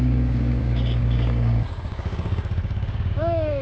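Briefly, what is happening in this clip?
BMW F800GS parallel-twin engine running under way on a gravel road, mixed with wind and road noise.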